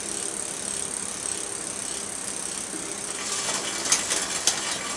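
Mountain bike drivetrain spun by hand while the rear gears are being adjusted: the chain runs through the derailleur with a steady whir, and the freewheel's pawls tick. From about three and a half seconds in, the clicking gets busier, with a few sharp clicks near the end.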